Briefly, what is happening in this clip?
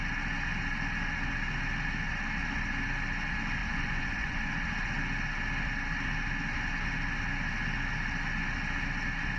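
Dirt-track race car's engine idling steadily, heard from inside the cockpit.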